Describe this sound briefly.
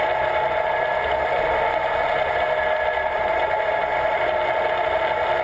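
Bulldozer's diesel engine running steadily under way, heard loud from inside the operator's cab.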